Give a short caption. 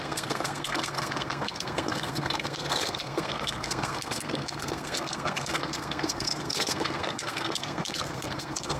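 Close-miked mouth sounds of raw shrimp being eaten: wet sucking, chewing and lip smacking, with many small sharp clicks. A faint steady low hum lies underneath.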